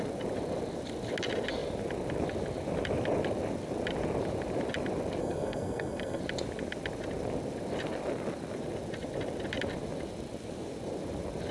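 Road bicycle riding on tarmac, heard from a camera mounted on the bike: a steady rush of wind and tyre noise with scattered sharp clicks and rattles.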